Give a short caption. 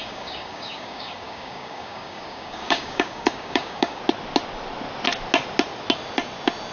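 Flat wooden paddle slapping the wall of an unfired clay pot against a stone held inside it, paddle-and-anvil shaping.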